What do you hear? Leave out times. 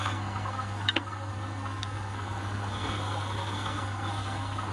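Wood lathe running with a steady low motor hum while a hand-held chisel scrapes and cuts a spinning wooden blank.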